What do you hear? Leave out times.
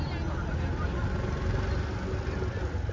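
Busy street ambience.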